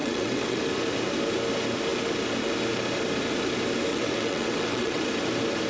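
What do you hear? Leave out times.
Steady, loud drone of running machinery, with an even hum that does not change.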